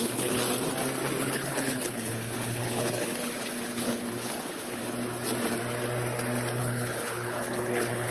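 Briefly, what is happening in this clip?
Ryobi 40-volt brushless cordless push mower running as it mows over grass and dry leaves.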